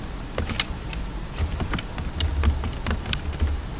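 Typing on a computer keyboard: a run of uneven key clicks as a short name is typed.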